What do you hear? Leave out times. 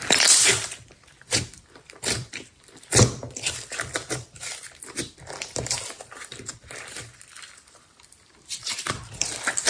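Hands squeezing and kneading a large mass of mixed slime: sticky crackles, pops and squelches in irregular bursts, with a couple of short pauses.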